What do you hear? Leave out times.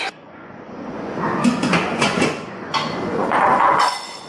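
Soaked mung beans scraped out of a bowl into a stainless steel steamer basket, with repeated clinks and squeaks of the bowl against the metal rim.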